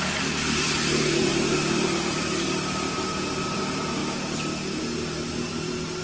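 A motor engine running steadily, a low hum that grows louder about one and a half seconds in and then slowly eases off.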